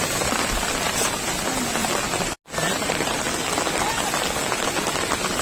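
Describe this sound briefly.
Monsoon rain falling steadily, a dense patter of drops.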